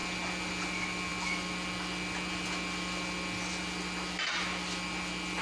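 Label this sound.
mains hum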